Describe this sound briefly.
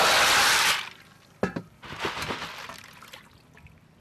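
Blood cockles being washed by hand in a basin of water: shells clattering and clinking against each other and the basin amid splashing, in three loud rushes with scattered clicks between them.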